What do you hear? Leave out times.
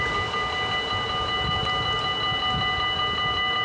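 Dutch level-crossing bells ringing steadily, still sounding while the half barriers lift after the train has cleared. The last of the passing train's rumble fades out in the first moment.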